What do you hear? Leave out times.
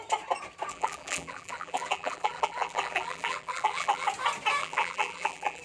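Chickens clucking: a dense run of short, quick calls overlapping with one another.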